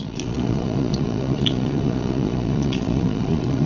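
Thick, chunky picante salsa slopping out of a glass jar into a crock pot of sauce, with a few small clicks over a steady low background hum.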